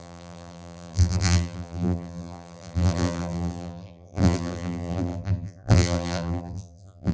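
Metal spoon stirring chicken curry in an aluminium pot, scraping and knocking against the pot in five sharp strokes that each fade away, after about a second of steady hiss.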